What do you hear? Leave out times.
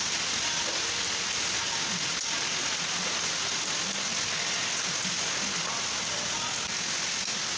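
Scattered sharp clicks and knocks of parts being handled and fitted on a front-loading washing machine's drum assembly, over a steady hiss.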